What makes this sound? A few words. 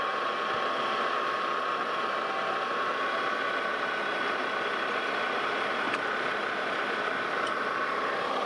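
metal lathe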